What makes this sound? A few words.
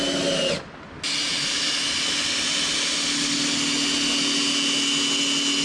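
power drill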